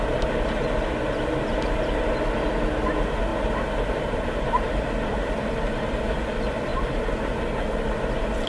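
Steady rumble of a freight train's last cars rolling away on the rails, easing off slightly as they recede.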